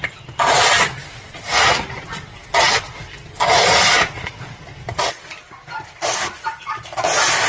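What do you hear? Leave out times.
A large knife shaving thin slices off a green banana stem.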